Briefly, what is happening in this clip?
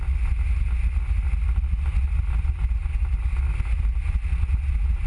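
Mango velomobile rolling along an asphalt road: a steady low rumble with a constant hiss above it.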